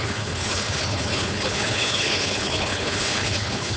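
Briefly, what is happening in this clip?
Double-stack intermodal well cars rolling past at close range: a steady, loud rumble of steel wheels on rail, with thin, high wheel squeals now and then.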